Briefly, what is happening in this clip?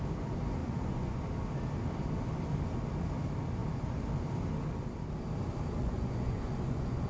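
Steady cabin noise inside an Airbus A350-900 descending to land: a low rumble of engines and airflow.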